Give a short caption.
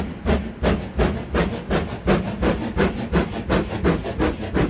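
LMS Black 5 No 45212 steam locomotive working hard as it pulls away with its train.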